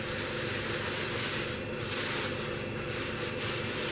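Soft rustling and crinkling of newspaper and a plastic bag being handled as a newspaper-wrapped bundle of rose cuttings is opened by hand, with a few louder crinkles about two and three seconds in.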